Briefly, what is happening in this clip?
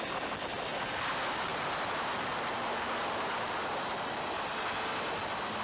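Loud wind rush over a motorcycle-mounted camera at road speed, with the motorcycle's engine running steadily underneath.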